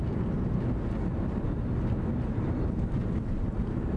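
A moving car's road and wind noise: a steady low rumble with wind buffeting the microphone, which cuts in abruptly just after the start.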